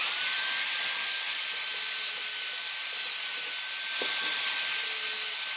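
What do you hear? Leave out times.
Angle grinder motor running without its gear head.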